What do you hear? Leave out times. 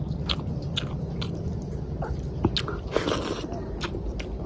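A person chewing mouthfuls of rice, black dal and vegetables eaten by hand, with many short mouth clicks and a few louder bites.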